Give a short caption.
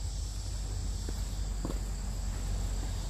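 A steady, high-pitched chorus of insects, with scattered footsteps on a dirt trail and a low rumble underneath.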